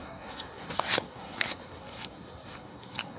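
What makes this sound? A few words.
skateboard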